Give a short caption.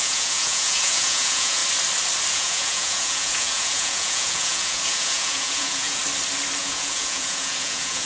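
Marinated chicken pieces deep-frying in hot oil, a dense steady sizzle that starts abruptly as the pieces go into the oil and eases slowly over the following half minute.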